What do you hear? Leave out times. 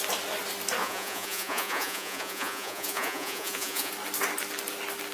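Rain showers dripping onto wet paving in scattered, irregular ticks over a steady low hum.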